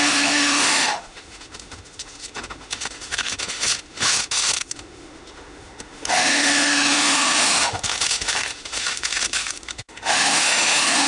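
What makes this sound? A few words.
heat gun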